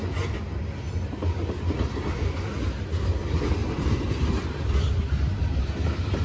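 Freight train of Norfolk Southern coal hopper cars rolling past close by: steel wheels on the rails giving a loud, steady low rumble with some clacking over the rail joints.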